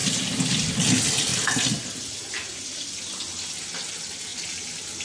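Water from a kitchen tap running into a stainless steel sink during washing up, with a few splashes. After about two seconds it gives way to a quieter steady hiss.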